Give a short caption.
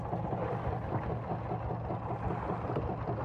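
Fishing boat's engine running steadily with a low, even hum and clatter.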